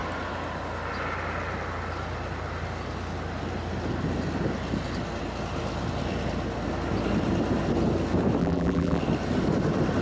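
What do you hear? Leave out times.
KiwiRail DC-class diesel-electric locomotive hauling a container freight train, its engine and wheels rumbling steadily as it approaches.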